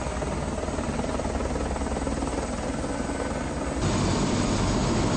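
Helicopter turbine and rotor running as an Airbus AS350 lifts off and hovers close by, a steady loud throb. About three and a half seconds in, the sound cuts abruptly to a louder, steadier helicopter noise.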